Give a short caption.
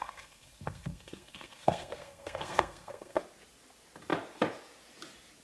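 Trading cards and a small black card box being handled.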